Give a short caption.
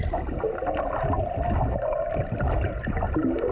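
Muffled underwater water noise heard through a submerged camera: steady rushing and gurgling from the diver's movement and fin kicks, with bubbles.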